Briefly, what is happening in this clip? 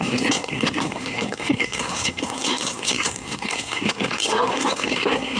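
A mouthful of bulgogi fried rice with seaweed flakes being chewed close to the microphone: many small wet clicks and crunches.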